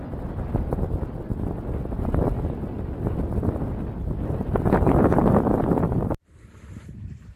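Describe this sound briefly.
Wind buffeting the microphone over the rush of water past a sailing yacht under way.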